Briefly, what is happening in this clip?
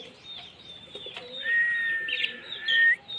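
Caged green parakeets screeching.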